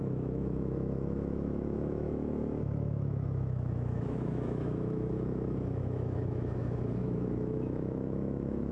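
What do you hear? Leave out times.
Motorcycle engine running under way.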